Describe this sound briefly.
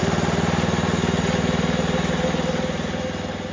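Petrol engine of a home-built log bandsaw running steadily under load as the band blade saws through a log of wild service tree, one of Europe's hardest woods.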